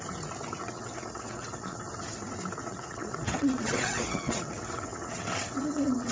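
Large pot of vegetable broth at a rolling boil on a gas stove burner: a steady bubbling hiss. A short clatter of knocks comes just before three and a half seconds in.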